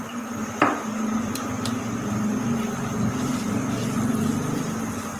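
A single knock about a second in, then a spatula stirring and scraping sliced onions in oil in a non-stick frying pan.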